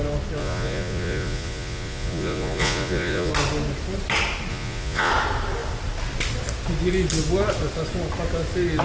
Dans le cadre de l’appel à projet culturel du Parc naturel régional des Ballons des Vosges “Mon village et l’artiste”.